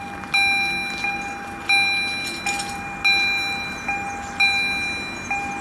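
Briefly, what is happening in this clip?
Level-crossing warning bell ringing.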